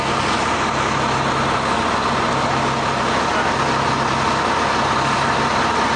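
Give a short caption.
Fire engine's diesel engine running steadily at a constant speed, driving its pump to feed charged hose lines, with a constant hum over the low engine drone.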